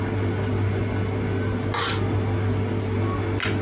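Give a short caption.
A steady low hum, with four sharp clicks of a stainless steel plate being handled as chhena and cornflour are mixed and kneaded in it.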